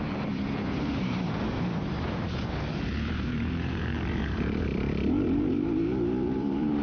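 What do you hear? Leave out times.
Single-cylinder four-stroke engine of a 2018 Honda CRF250R motocross bike being ridden hard, its pitch climbing and dropping over and over with throttle and gear changes.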